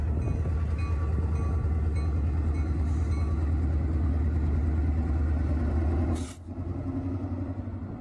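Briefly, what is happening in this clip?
Diesel-electric locomotive engine running with a deep steady rumble as the train rolls past.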